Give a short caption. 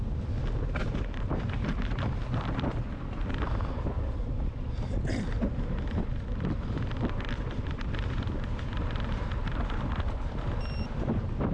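Wind noise buffeting the microphone of a camera carried on a moving mountain bike, steady and low, with frequent clicks and rattles from the bike jolting over a dirt singletrack.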